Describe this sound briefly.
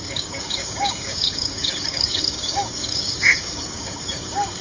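Yellow bittern calling.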